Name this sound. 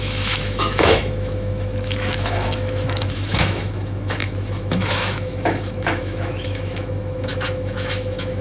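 cling film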